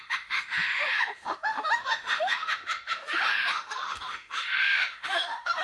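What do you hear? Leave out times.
A person laughing hard and without a break, in rapid high-pitched bursts.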